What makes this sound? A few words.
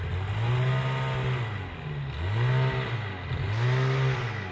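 snowmobile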